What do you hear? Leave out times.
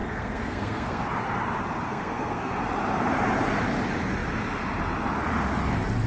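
A car driving past.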